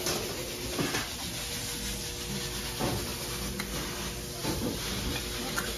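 Steady sizzling hiss from a hot teppanyaki griddle, with a few short scrapes and clinks of the chef's metal spatula on the steel plate.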